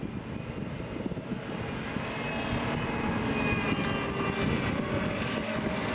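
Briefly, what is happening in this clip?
Caterpillar Challenger rubber-tracked tractor driving and turning on pavement: its diesel engine runs steadily, with a faint whine over it that shifts a little in pitch.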